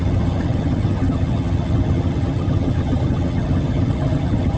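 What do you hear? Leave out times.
Cessna 172's piston engine idling steadily, heard from inside the cockpit.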